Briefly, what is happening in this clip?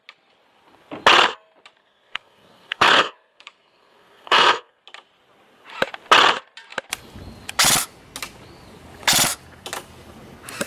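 ASG Scorpion EVO 3 A1 electric airsoft gun firing 0.28 g BBs.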